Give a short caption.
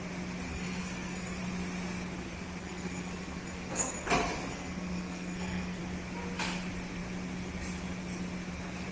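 Steady machine-like background hum.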